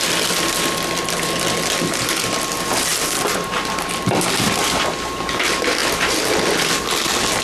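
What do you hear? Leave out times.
Scattered rustling and small knocks from things being handled.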